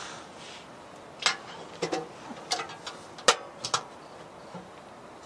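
Irregular sharp clicks and snaps, about a dozen, clustered in the middle seconds, with a brief hiss at the start.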